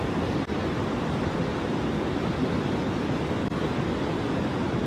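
Steady rush of a swollen river in flood, its fast brown water churning past the bank.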